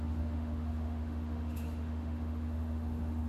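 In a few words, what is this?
machinery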